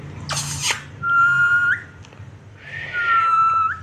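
Rose-ringed parakeet making two high, whistle-like calls, each a short hissy sound followed by a held note that turns up at the end. It is mimicking the word "mittu" that it is being taught.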